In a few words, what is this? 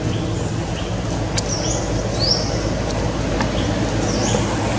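animal call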